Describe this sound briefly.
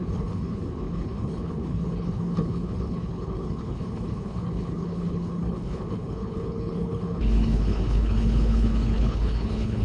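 Cabin noise inside a Boeing 717-200 with rear-mounted Rolls-Royce BR715 engines: a steady engine hum over a heavy low rumble.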